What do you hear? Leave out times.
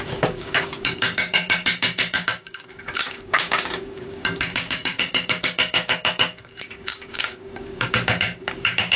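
An oscillating multi-tool cutting into a hemlock beam.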